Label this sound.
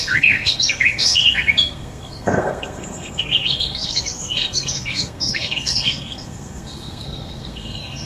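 songbird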